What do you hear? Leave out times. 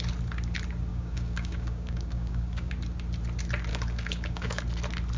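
Wet hands lathering a bar of cocoa butter soap.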